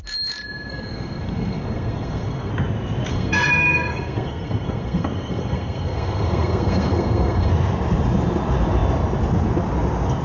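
A bicycle bell rings twice, about half a second in and again about three and a half seconds in, over a steady rumble of city street traffic.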